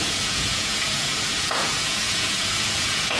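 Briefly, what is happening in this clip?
Shrimp and vegetables frying in a skillet with a steady sizzle.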